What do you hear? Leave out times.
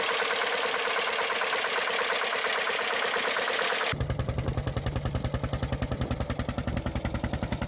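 Vintage tractor engines running during ploughing, heard in several abrupt cuts.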